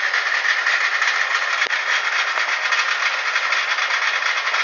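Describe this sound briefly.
Homemade soap-bubble machine running steadily, its motor and fan driving the turning bubble drum.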